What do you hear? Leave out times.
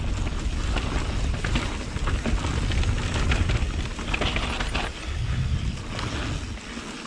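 Mountain bike riding fast down a trail heard from an action camera mounted on the rider or bike: wind buffeting the microphone under a constant clatter of tyres over gravel and the bike's frame and chain rattling.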